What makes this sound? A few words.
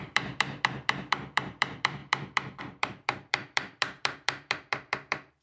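hammer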